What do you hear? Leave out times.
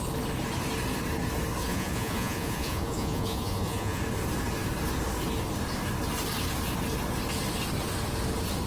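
Kitchen sink tap running steadily while a woman washes her hair under it, the water splashing over her hair and into the sink with frequent small splashes.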